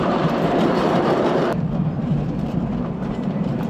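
Miniature ride-on train running along its track: a steady, rushing rumble of wheels on rail. About two seconds in, the higher, hissier part of the sound cuts off abruptly, leaving the lower rumble.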